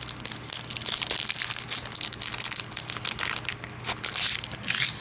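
Foil wrapper of a Pokémon trading-card booster pack crinkling and crackling as it is torn open by hand; the crinkling dies away shortly before the end.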